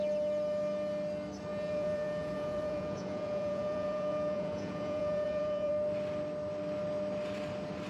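S4 ATC CNC router's spindle running with a steady high-pitched whine while its bit cuts through a wood panel, over a hiss of cutting noise. The whine fades about eight seconds in, and rougher pulsing cutting noise comes in near the end.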